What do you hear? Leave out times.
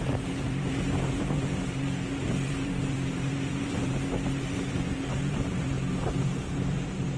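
Motorboat running steadily at speed, its engine hum under the rushing of the wake spray and wind buffeting the microphone.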